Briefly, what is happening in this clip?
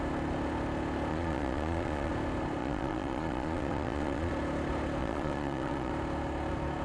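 Yamaha XT225 Serow's single-cylinder four-stroke engine running at a steady cruising speed while the bike is ridden, its note holding even throughout.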